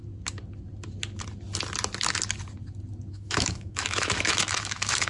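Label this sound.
food packaging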